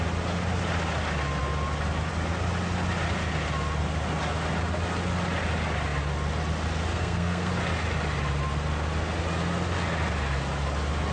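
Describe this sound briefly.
Jenz HEM 582 drum wood chipper, driven by a Claas tractor, running while it chips branches and blows the chips into a container.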